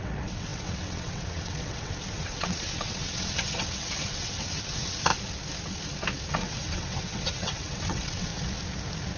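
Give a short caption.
Chopped bitter gourd and grated coconut sizzling as they fry in a pan, with a spatula scraping and clicking against the pan as they are stirred.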